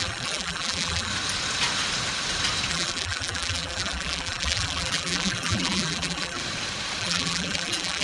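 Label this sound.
thunderstorm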